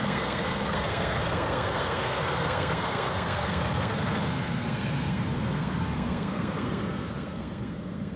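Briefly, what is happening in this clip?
Airbus A320-214's CFM56 jet engines on landing: a whine and engine noise that grow steadily louder as the airliner approaches, with the whine's pitch dropping as it passes.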